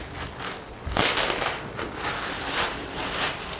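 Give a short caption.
Thin clear plastic bag crinkling and rustling in irregular bursts as it is pulled and worked off a boxed subwoofer.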